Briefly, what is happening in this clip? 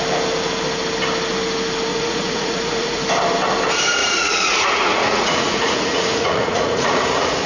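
Workshop machinery noise.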